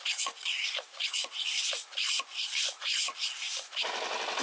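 Small hand pump being stroked to inflate a dirt bike's knobby tyre, each stroke a short rasping hiss of air with a light click, about two to three strokes a second. The tyre is being pumped up from a low off-road pressure for pavement riding. Near the end the strokes stop and a steady rushing noise takes over.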